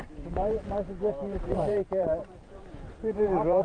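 Indistinct voices of several people chatting, quieter than the nearby talk, with one short click a little over two seconds in.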